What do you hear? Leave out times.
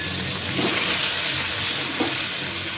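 Chopped tomato sizzling in hot oil in a steel kadai, with a flat metal spatula stirring it and scraping the pan a few times.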